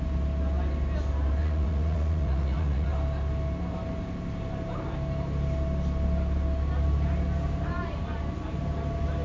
Welcom on board
Captation ZOOM H6